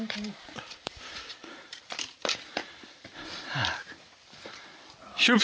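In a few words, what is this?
voice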